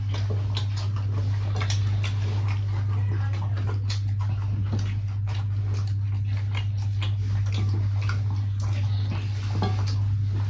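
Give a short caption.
Scattered small clicks and taps of people eating a meal, chewing and handling food and plates, over a steady low hum.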